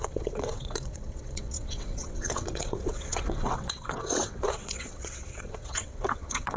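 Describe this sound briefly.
Close-up mouth sounds of someone chewing crispy fried food, with irregular crunches and wet chewing clicks.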